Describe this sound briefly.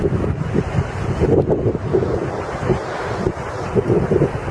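Wind blowing on the camera's microphone, coming and going in uneven gusts.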